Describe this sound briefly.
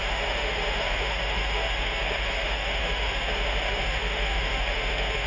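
Steady, loud rush of wind over a camera mounted outside a Sonex light airplane in flight, with the drone of its Volkswagen-based engine underneath.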